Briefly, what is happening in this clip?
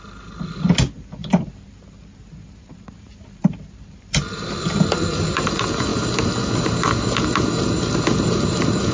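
Toy washing machine: after a near-quiet pause broken by two sharp knocks.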